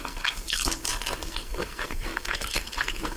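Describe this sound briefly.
A person chewing and biting food close to the microphone: a steady run of sharp clicks and mouth sounds.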